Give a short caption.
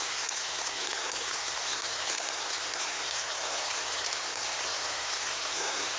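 Steady rain and drizzle hissing, with scattered drops ticking close by. A faint low hum comes and goes underneath.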